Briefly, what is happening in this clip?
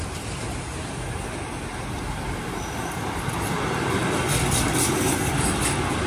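Electric tram running past close by on street rails.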